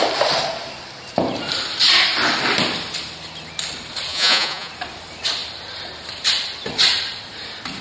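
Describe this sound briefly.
Drywall taping knife scraping thin joint compound off the face of a drywall sheet in irregular strokes, with a few sharp knocks of the knife. The mud has been left to soak into the board to soften it for bending.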